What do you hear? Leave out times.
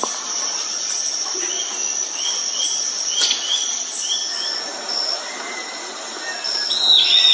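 Tropical forest insects droning on one steady high pitch, with scattered short bird chirps and calls over them.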